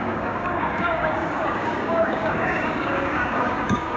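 Background chatter of many people talking in a busy indoor public dining area, with no single clear voice, and a brief sharp click near the end.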